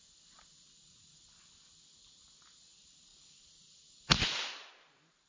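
A single rifle shot about four seconds in: a sharp crack with a short echo trailing off through the trees, fired from a scoped rifle. Under it runs a steady high drone of insects.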